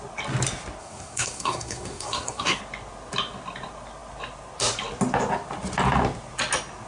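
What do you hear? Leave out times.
Plastic K'nex rods and connectors clicking and snapping together as they are pushed into place by hand, in an irregular run of small clicks and rattles with a few louder snaps.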